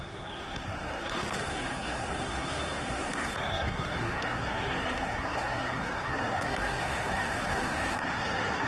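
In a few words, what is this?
jet airliner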